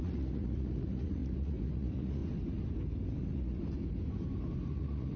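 Loud steady rumble inside a jet airliner's cabin as it rolls down the runway after touchdown, ground spoilers raised. A faint steady tone joins about four seconds in.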